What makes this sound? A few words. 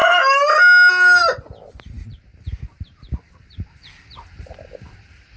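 rooster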